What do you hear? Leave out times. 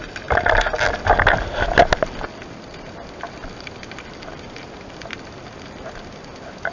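Underwater sound picked up through a camera housing.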